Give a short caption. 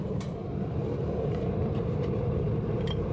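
Hand hammer forging a hot railroad spike on a steel anvil.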